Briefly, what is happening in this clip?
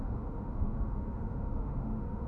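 Steady low rumble of a car driving, heard from inside the cabin and muffled, with little above the low and middle range.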